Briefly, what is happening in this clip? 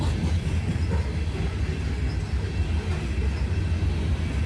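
Freight cars of a CSX coal train rolling steadily past, steel wheels clacking rhythmically over the rail joints over a continuous low rumble.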